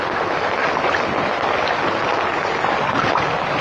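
Rain falling on puddles on a concrete path: a steady hiss dotted with the ticks of individual drops, with one louder splash a little past three seconds in.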